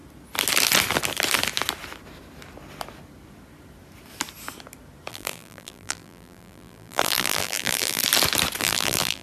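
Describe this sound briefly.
Plastic packaging of a throat-lozenge candy bag crinkling and tearing as the bag is handled and opened. The sound comes in irregular bursts of rustling with quiet pauses between them.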